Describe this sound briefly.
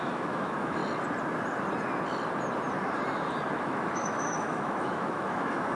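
Steady outdoor background noise, even throughout, with faint, short, high chirps and calls of small birds scattered over it.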